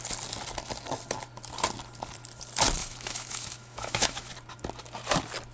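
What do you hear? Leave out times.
Plastic shrink wrap crinkling and tearing as a sealed trading-card box is unwrapped and opened, in a run of irregular sharp crackles.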